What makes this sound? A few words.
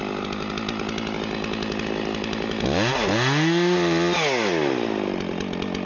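chainsaw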